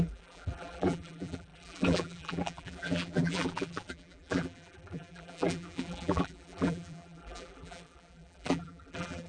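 Hatchet splitting firewood into kindling on a wooden chopping block, with split pieces knocking against each other: about nine sharp wooden knocks at uneven intervals, the loudest about two seconds in.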